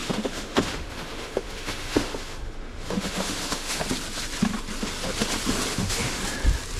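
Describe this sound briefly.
Footsteps and the handling of plastic grocery bags.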